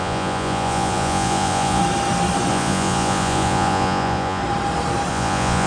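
NJ Transit Arrow III electric multiple-unit train moving along the station platform: a steady low rumble with a thin high whine held throughout, and a brief hissing swell in the middle.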